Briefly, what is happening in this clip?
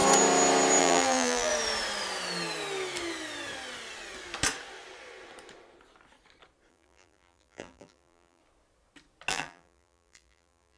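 Table-mounted router cutting dovetails in a jig, running at steady speed.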